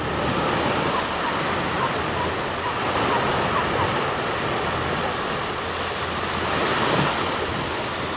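Waves washing on a shore, with wind: a steady, even rushing noise and no pitched sound in it.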